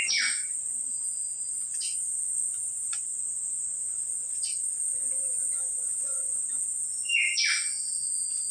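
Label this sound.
bird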